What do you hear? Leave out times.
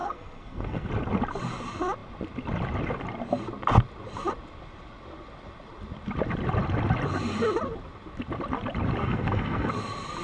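Scuba diver's breathing through a regulator underwater.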